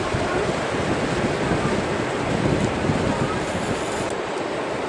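Steady rushing of surf on the beach, with wind.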